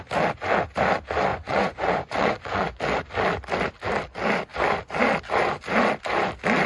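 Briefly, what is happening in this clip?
Nordic Pocket Saw, a hand-pulled pocket chainsaw chain, cutting through a fallen conifer log with back-and-forth scraping strokes. The strokes start slow and uneven.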